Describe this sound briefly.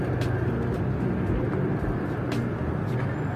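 A motor vehicle's engine running steadily.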